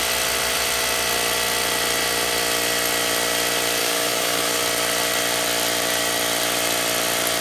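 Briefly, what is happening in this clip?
DEKTON cordless three-function rotary hammer drill running steadily, hammer-drilling a 10 mm masonry bit into a block of bluestone. It bores in easily without needing to be pressed down.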